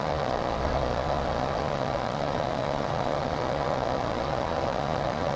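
Room tone: a steady hiss with a faint constant low hum and no other event.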